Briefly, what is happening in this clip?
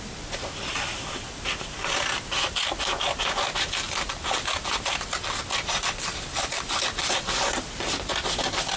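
Scissors snipping through a sheet of paper. A few separate snips and rustles come early.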